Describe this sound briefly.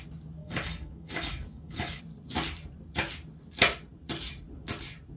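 Kitchen knife finely chopping dill on a wooden cutting board.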